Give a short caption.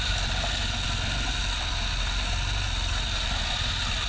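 BMW R1200GS flat-twin (boxer) engine running at low, steady revs on a dirt trail.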